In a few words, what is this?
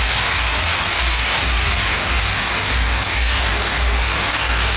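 insect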